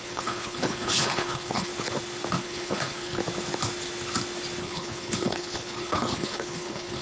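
Boston terrier chewing a red chew toy: faint, irregular clicks and squeaks of teeth working on the toy.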